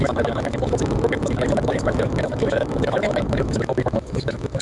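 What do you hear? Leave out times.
Steady road and engine noise heard inside a moving car, with no breaks.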